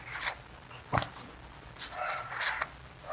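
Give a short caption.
Sheets of painted card being handled and slid over one another as a stack is leafed through: soft paper rustles and swishes.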